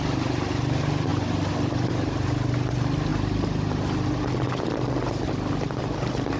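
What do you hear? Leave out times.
Rain falling and water running and splashing on a flooded street, with many small drip-like ticks. A motor vehicle passes through the water.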